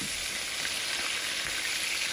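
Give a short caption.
Pieces of swai fish frying in avocado oil in a pan on the stove.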